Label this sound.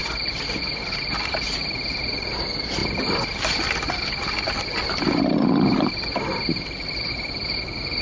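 koala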